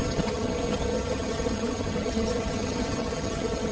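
Steady electrical hum and buzz of the broadcast audio line, with no speech. It steps up in level a little past three seconds in.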